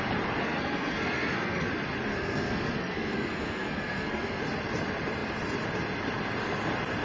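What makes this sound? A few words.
passenger train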